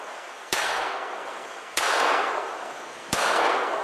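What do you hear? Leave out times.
Taurus TX22 .22 LR pistol fired without a suppressor, using standard non-subsonic ammunition.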